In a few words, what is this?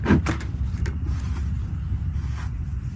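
bee smoker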